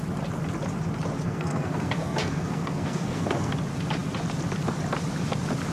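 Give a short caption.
Motorboat engine running steadily under a haze of water and wind noise, with scattered splashes.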